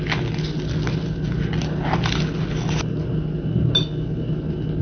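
Knife cutting through the crisp breadcrumb crust of a fried stuffed chilli: faint crunching and crackling for about three and a half seconds, then a single light clink about three and a half seconds in.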